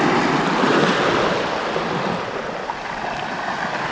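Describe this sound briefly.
Small sea waves washing in over a pebble shore, the surf swelling and falling back three or so times.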